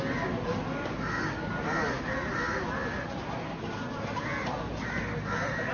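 A kabaddi raider's continuous chant during a raid: the same short, hoarse call repeated quickly about twice a second.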